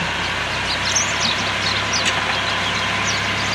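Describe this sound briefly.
Farm tractor's diesel engine running as the tractor reverses with a rear blade, pushing and levelling heaps of loose soil. The engine grows steadily louder as it comes closer.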